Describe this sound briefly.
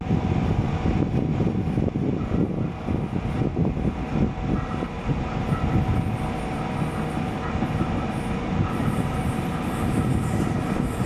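Brasília Metro electric train running through a station, with wheels clattering and squealing on the rails.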